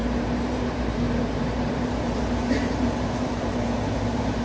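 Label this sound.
mechanical hum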